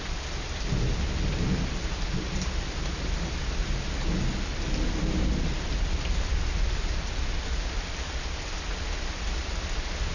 Orzechowa, Gostyń, Polska - Summer Rain and Thunder
This is a recording of rain with thunder made in the backyard garden in the evening. Usi Pro microphones were used in AB position on a Rode Stereo Bar with Sound Devices MixPre-6-II.
województwo wielkopolskie, Polska, July 2021